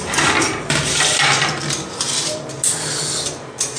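Vegetable peeler scraping the skin off a white radish (mooli) in several irregular strokes, the loudest about one and a half seconds in.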